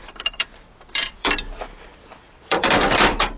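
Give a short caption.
Hand wrenches working the AC compressor mounting bolts in a car's engine bay: irregular metal clicks and clinks.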